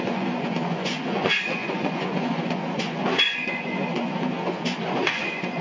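Forging machine working steel: a metallic clank about every two seconds, each ringing briefly and preceded by a lighter tick, over a steady machine hum.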